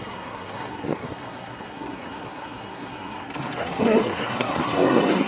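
2004 Ford F450 utility truck's engine running as the truck drives slowly past at a distance. Gusts of wind buffet the microphone and are loudest about three and a half seconds in.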